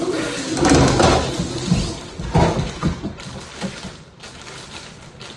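Plastic bag of flour crinkling as it is squeezed and shaken over a metal mixing bowl. There are sharp crackles about a second in and again about two and a half seconds in, then softer rustling.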